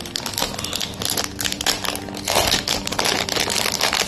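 Thin clear plastic packaging bag crinkling as hands open and handle it around a silicone watch strap. A fast, uneven run of crackles that grows louder about halfway through.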